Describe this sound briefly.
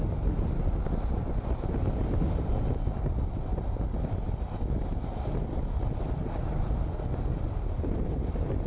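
Steady rush of wind buffeting the microphone of a camera on a motorcycle cruising at highway speed, mixed with the bike's running and road noise.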